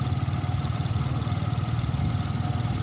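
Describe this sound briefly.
Engine of a small road vehicle running steadily while driving along a paved road, a constant low hum with road and wind noise over it.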